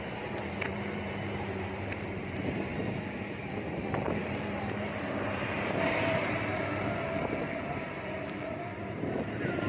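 Truck engine running steadily under way with a low, even hum, heard from inside the cab together with road and wind noise.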